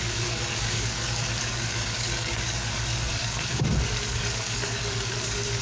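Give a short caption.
Shrimp frying in oil in a hot wok, a steady sizzle.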